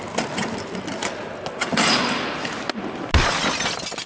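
A few sharp clicks, then one loud crash about three seconds in, followed by a shattering, rattling clatter that trails off for about a second.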